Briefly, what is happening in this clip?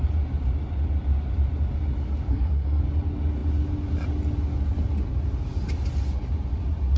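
Camper van driving on a slushy road, heard from inside the cab: a steady low engine and road rumble, the engine note falling as the van slows.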